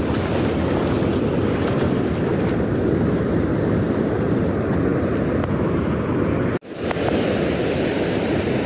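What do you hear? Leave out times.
Ocean surf breaking and washing up the beach, with wind buffeting the microphone in a steady rumble.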